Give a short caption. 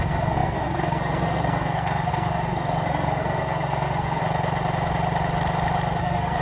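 Quarter midget race car's small single-cylinder engine running steadily at a gentle pace, heard from on board the car.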